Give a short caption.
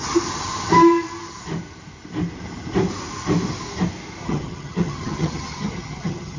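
LMS Ivatt Class 2MT 2-6-0 steam locomotive standing with a steady hiss of steam.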